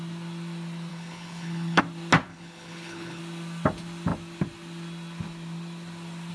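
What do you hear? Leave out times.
Wooden knocks as the plywood cabinet is handled on the bench.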